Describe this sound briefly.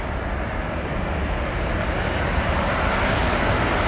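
A Boeing C-17 Globemaster III transport jet's four turbofan engines on a low approach.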